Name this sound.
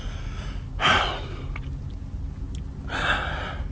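breathing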